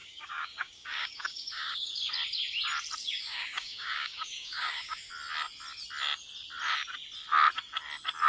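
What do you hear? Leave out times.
A chorus of frogs croaking in fast, dense runs of pulses at a pond.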